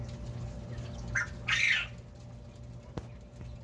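Coturnix quail calling from the hutch: a short note about one and a half seconds in, followed at once by a longer, louder call. A single sharp click comes about a second later.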